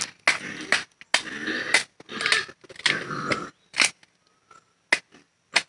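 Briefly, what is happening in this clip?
Cacao pods being broken open and emptied by hand: irregular sharp cracks and snaps of the husks, with scraping between.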